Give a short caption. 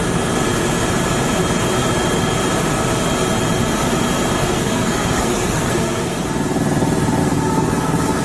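Helicopter turbine and rotor noise heard from inside the cabin: a steady drone with several steady whining tones.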